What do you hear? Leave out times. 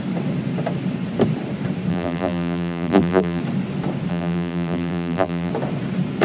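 Hypo fixer sloshing in a developing tray over a tintype plate, with scattered small splashes, drips and ticks over a steady low background noise.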